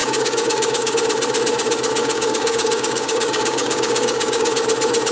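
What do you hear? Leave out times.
Model live steam engine running steadily, with a fast, even beat from its cylinder and moving parts.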